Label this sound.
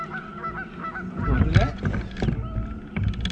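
goose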